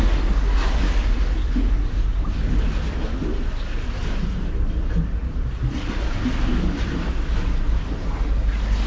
Rovinj, Croatia - birds
narrow staircase to the sea, an old man passing by, black birds flying over roofs, waves ...
29 December 2012